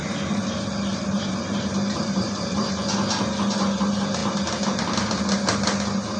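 Homemade stainless-steel dough mixer running: its electric motor hums steadily while the bowl churns a batch of flour into donut dough, with frequent light clicks and rattles from the mixing.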